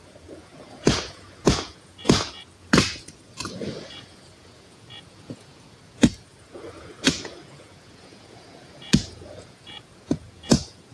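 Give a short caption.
Small hatchet chopping wood on a stone-topped fire pit.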